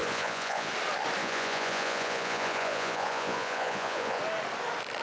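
Steady rush of ocean surf, with short chirping calls scattered throughout.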